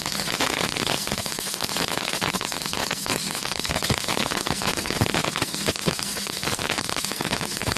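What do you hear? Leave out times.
Stick (shielded metal arc) welding: the arc of a 6013 electrode crackling steadily without a break as it lays a bead on steel.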